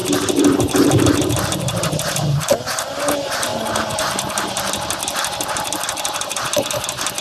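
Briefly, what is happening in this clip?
Massey Ferguson 35x's new mechanical fuel lift pump being hand-primed, its priming lever worked over and over with a run of faint rhythmic clicks, with a couple of sharper clicks, while it draws fuel into its glass sediment bowl.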